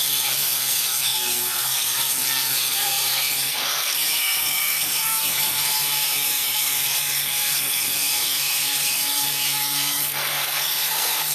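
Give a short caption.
Handheld electric angle grinder running steadily while grinding the steel cutter blades of a soybean thresher to sharpen them.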